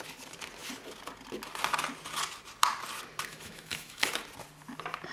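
A sheet of scrapbook paper rustling and sliding against a clear plastic notebook cover as it is slipped in and smoothed flat by hand, with a few sharp clicks of the plastic along the way.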